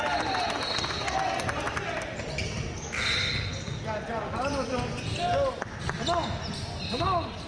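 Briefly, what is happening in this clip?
Live youth basketball game in a gym: a basketball dribbled on the hardwood floor, brief high squeaks from sneakers, and shouting voices of players and spectators, all echoing in the large hall.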